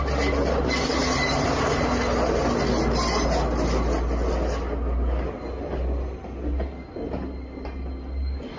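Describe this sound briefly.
Sri Lanka Railways Class S14 diesel multiple unit passing slowly at close range.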